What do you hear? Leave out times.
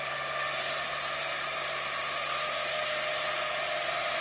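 Tractor engine and rear-mounted DRM165 drum mower running steadily while cutting tall grass: a continuous mechanical whirring noise with a steady low tone beneath it.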